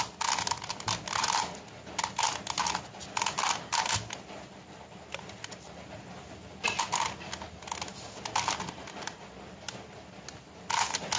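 Plastic faces of a face-turning octahedron twisty puzzle turned by hand: runs of quick clicks and clacks in several bursts, with short pauses between them.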